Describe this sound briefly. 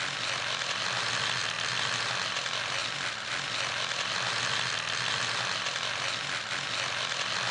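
Gear mechanism of a karakuri archer doll (Yumihiki Dōji) running steadily while the doll draws an arrow and raises its bow.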